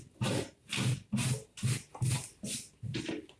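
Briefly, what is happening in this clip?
Repeated brushing and wiping strokes as the flower-arranging work table is cleared of leaf and stem debris.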